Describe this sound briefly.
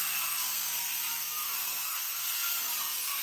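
Electric hand planer running under load, shaving wood, with a steady motor whine under the cutting noise.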